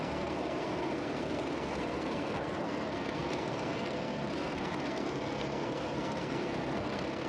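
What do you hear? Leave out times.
Honda CRF450L's single-cylinder four-stroke engine under way on a dirt track, its pitch rising and falling as the rider works the throttle and shifts through the gears, over a steady rush of wind and tyre noise.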